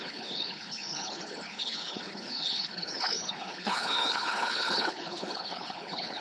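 Songbirds chirping faintly in the open countryside, with short repeated calls throughout. About three and a half seconds in, a hiss lasting just over a second rises over them.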